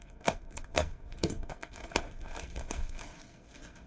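Clear plastic packaging crinkling and crackling as a utility knife slits it open, with scattered sharp clicks and snaps.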